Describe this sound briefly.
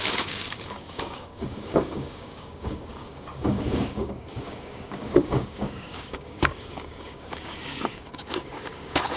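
A cardboard trading-card hobby box being opened and its foil packs handled.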